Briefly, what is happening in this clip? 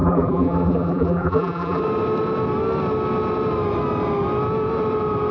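FPV cinewhoop quadcopter's motors and ducted propellers whining steadily in flight, heard from the camera on board.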